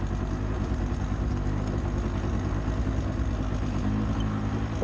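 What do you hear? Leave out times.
Polaris 6x6 ATV engine running steadily under way while carrying a load of firewood, heard up close from a mount on the machine, its pitch shifting slightly now and then.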